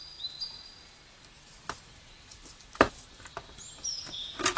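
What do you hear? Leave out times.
Irregular clicks and knocks of a thick metal cutting die and a plastic cutting plate being handled and run through a manual die-cutting machine. With only one plate the stack is too thin, so it passes through loosely without cutting. Faint short high chirps, like a small bird's, sound in the background.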